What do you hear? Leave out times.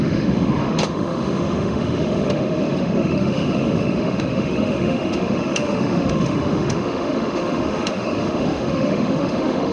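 Trangia stove's gas burner burning at full flame with a steady low rush and a few sharp clicks.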